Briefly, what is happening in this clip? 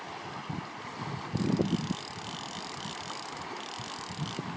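Steady rush of a fast-flowing salmon river, with wind buffeting the microphone in irregular low thumps.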